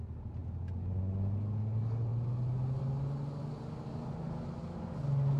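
Audi TT's 3.2-litre V6 engine with DSG gearbox accelerating hard, heard from inside the cabin. The engine note rises steadily in pitch for about four seconds, breaks at a gear change, then comes back louder near the end.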